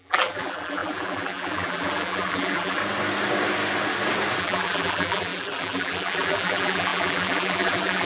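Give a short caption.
Beko WMY 71483 washing machine switching into a water phase.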